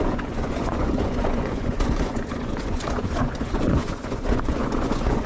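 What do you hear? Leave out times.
Mountain bike riding down a rutted dirt trail: steady tyre and trail noise with the bike clattering over bumps.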